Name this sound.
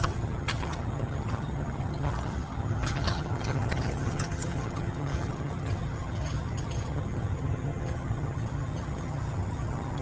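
loader engine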